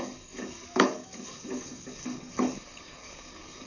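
Wooden spatula stirring herbs into tomato masala in a metal pressure cooker, knocking against the pot three times in the first three seconds, over a faint sizzle of the frying masala.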